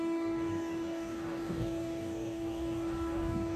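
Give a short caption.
Shop vacuum running with a steady high whine that wavers slightly in pitch as the nozzle works the cab floor.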